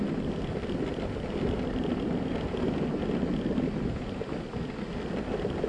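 Motorcycle running on the move, a steady engine and road noise mixed with wind buffeting the microphone.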